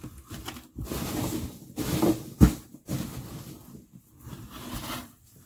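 Hands rummaging in a cardboard shipping box, rustling the packing as mini bath bombs are taken out, with one sharp knock about two and a half seconds in.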